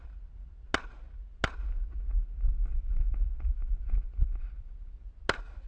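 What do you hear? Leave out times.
Pistol shots in two strings.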